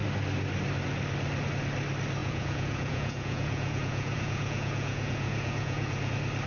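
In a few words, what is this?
locomotive engine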